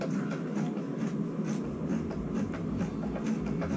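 Hand screwdriver driving a screw down through a toilet flange to anchor it to the floor, heard as a run of small irregular clicks and ticks.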